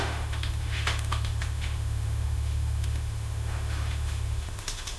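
Computer keyboard keystrokes, a few scattered light clicks, over a steady low hum that drops away about four and a half seconds in. A brief rush of noise comes right at the start.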